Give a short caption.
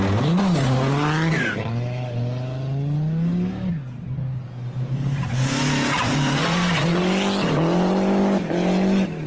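Rally car engines at full throttle through a stage, the revs climbing and falling in steps with gear changes.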